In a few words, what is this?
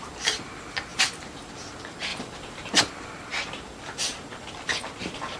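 dog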